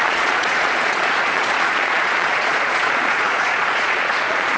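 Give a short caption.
Audience applauding: the clapping breaks out suddenly and holds steady and loud.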